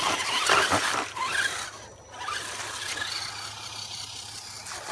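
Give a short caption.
Electric drive motor and gearbox of a radio-controlled Axial SCX10 scale truck whining as it crawls through wet grass and mud, the pitch rising and falling with the throttle.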